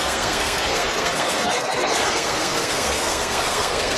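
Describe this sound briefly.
Large flames rushing steadily: an even, unbroken noise with no separate shots or voices.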